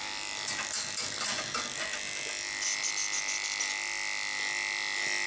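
Electric pet grooming clipper running steadily with a constant high hum, its blade working through the dog's matted leg coat. A cluster of sharp clicks and knocks comes between about a half and one and a half seconds in.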